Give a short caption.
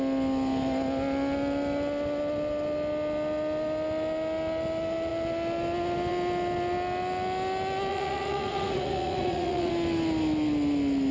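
Sport motorcycle engine running hard at high revs under a steady rush of wind.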